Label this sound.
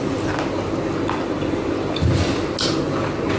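clay chewing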